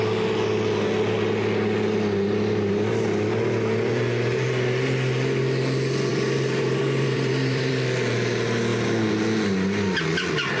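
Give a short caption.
Fendt pulling tractor's diesel engine running flat out as it drags a weighted pulling sled, a loud steady engine note.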